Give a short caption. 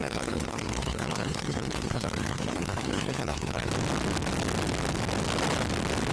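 WACO open-cockpit biplane in cruise flight: the steady, loud drone of the engine and propeller mixed with wind rushing over the microphone.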